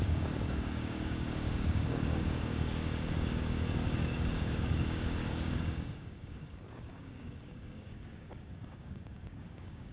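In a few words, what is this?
motorcycle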